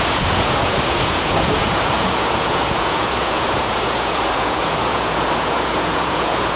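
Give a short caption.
Steady, even hiss of outdoor background noise at a constant level, with no distinct event standing out.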